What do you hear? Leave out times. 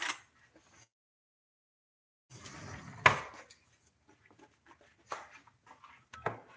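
Scattered knocks, clicks and rustles of handling.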